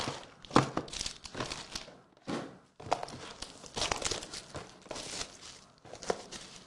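Trading card packaging being handled: the plastic and foil wrappers of Panini Revolution basketball card packs and hobby box crinkling and tearing in short, irregular bursts.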